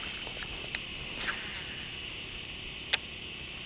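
Steady chorus of insects, a high continuous trill. A short swish comes about one and a half seconds in, and a sharp click, the loudest sound, about three seconds in.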